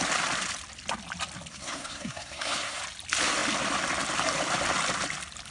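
Muddy water and slurry poured from a bucket onto a plastic crate sieve, splashing through it. There are two pours: one ending about a second in, and a second running from about three and a half seconds until shortly before the end, with small splashes between them.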